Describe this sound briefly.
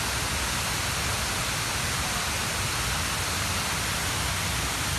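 A waterfall rushing.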